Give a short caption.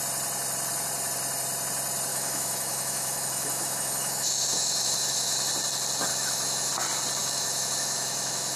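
Airbrush compressor running with a steady low hum while airbrush cleaner is sprayed through the airbrush into a cleaning jar.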